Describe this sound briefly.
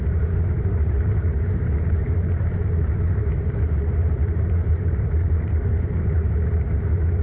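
Steady low rumble of riding a bicycle: wind and road noise on the moving microphone, level and unbroken, with a few faint ticks.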